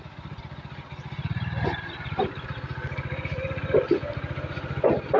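Motorcycle tricycle's engine running with a steady low pulse. About four and a half seconds in, a quick run of five or six loud short sounds, about three a second, stands out above it.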